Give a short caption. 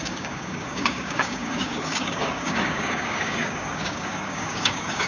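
CNC galvanized wire hanger making machine running: a steady mechanical clatter with frequent, irregular sharp clicks and clanks as it forms wire into hangers.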